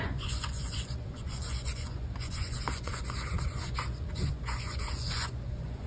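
Pencil writing a word by hand on a painted art-journal page: faint scratching in short strokes that stop shortly before the end.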